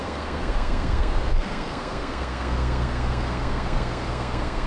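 Snowmelt-swollen creek rushing steadily over a riffle, with a low rumble underneath that swells about a second in.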